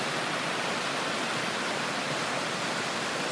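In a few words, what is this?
stream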